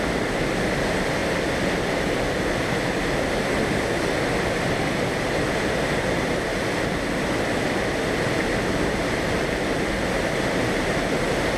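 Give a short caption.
A waterfall plunging through a narrow rock chasm into a pool: a steady, loud rush of falling water.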